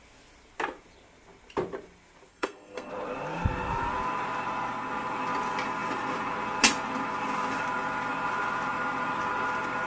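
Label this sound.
stand mixer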